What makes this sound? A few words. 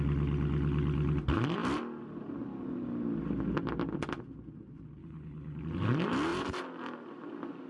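car exhaust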